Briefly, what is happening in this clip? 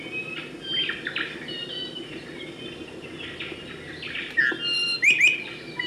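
Several songbirds chirping and whistling.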